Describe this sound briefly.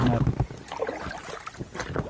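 Oars of an Explorer 300 inflatable boat dipping and splashing in the water as it is rowed, with water lapping at the hull.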